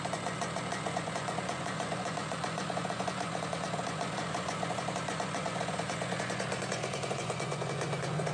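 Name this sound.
motorcycle engine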